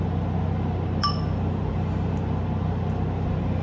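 A single light clink of kitchenware, a utensil or dish tapping the serving bowl, about a second in, with a short ring. A steady low hum runs underneath.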